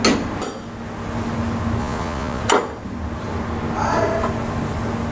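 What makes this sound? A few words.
hammer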